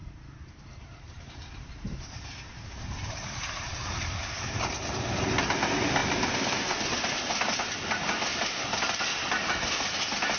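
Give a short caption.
Diesel-hauled passenger express train passing at speed: the locomotive comes up.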